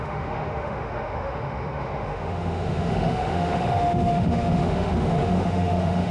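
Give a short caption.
Kintetsu 23000-series Ise-Shima Liner limited express heard from inside a car while running.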